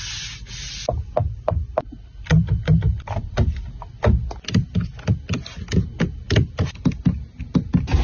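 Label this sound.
car switches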